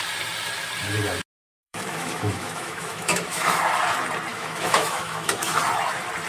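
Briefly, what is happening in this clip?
Spatula stirring chicken pieces in masala in a kadai, with a frying sizzle and many small scrapes and clicks of the spatula against the pan.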